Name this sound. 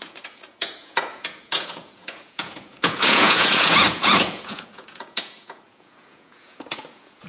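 cordless drill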